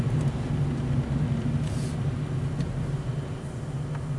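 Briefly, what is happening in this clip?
Car cabin noise while driving: a steady low rumble of engine and tyres, heard from inside the car.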